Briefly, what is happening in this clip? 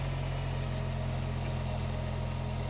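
Cub Cadet 582 Special garden tractor engine running steadily while driving its rear-mounted Model #1 tiller.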